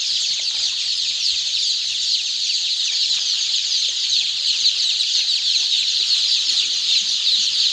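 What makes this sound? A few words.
chicks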